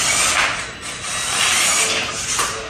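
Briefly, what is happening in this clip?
Motorized LEGO Technic F1 car driving on a wooden floor: the high whine of its electric drive motors and plastic gearing comes and goes in two spells. Over it is a rattling, scraping noise from the low-slung chassis rubbing on the floor.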